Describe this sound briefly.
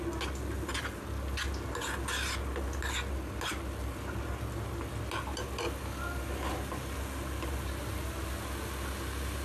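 Metal spoon stirring and scraping ivy gourd chutney in a kadai over a sizzling fry.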